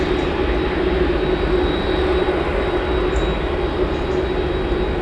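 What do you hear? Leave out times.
Jet airliner engines, a steady drone with a constant hum that neither rises nor falls.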